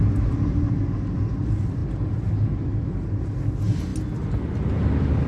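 Steady engine and road rumble of a Hyundai car being driven, heard from inside the cabin.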